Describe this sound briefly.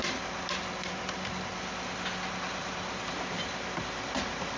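Mack LEU garbage truck's engine running steadily, with scattered knocks and clunks as refuse goes into its front hopper.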